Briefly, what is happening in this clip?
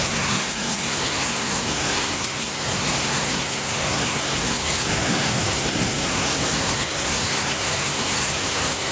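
Heavy downpour: steady hard rain falling on trees, foliage and grass, an even, dense hiss.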